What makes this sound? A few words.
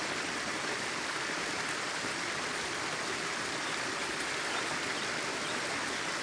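stream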